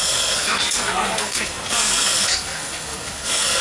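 Fire hose spraying water with a steady hiss that cuts out about halfway through and starts again near the end, with faint voices underneath.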